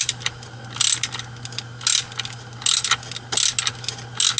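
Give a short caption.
Irregular metallic clicks and clinks of hand tools and small parts during hand work on a truck's steering column.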